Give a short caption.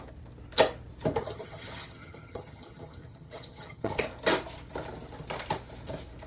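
Cardboard and plastic packaging of a trading-card blaster box being handled and opened: scattered light taps, scratches and rustles.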